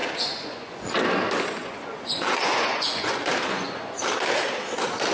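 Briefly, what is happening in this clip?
Squash rally.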